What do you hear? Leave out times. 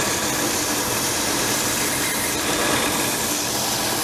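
Random orbital sander starting up with a rising whine that settles into a steady run while sanding the corners of a wooden hammer handle.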